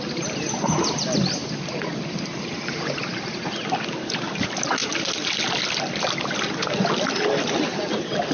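A hooked white bass thrashing and splashing at the water's surface beside the boat as it is reeled in, loudest for about a second just past halfway, among scattered clicks and taps.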